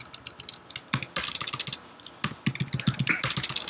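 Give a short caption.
Typing on a computer keyboard: irregular key clicks in short flurries.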